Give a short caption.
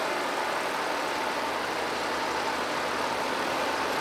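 Steady diesel engine noise of a Shantui crawler bulldozer at work, an even drone at a constant level.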